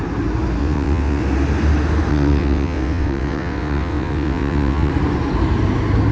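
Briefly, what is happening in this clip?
Road traffic on a city street: a steady mix of vehicle engines and tyres.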